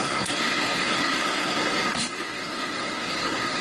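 Riding lawn mower's small engine running with a steady, rattly drone, with a smaller pop near the start and one sharp, loud bang about two seconds in: a backfire. The engine runs a little quieter after the bang.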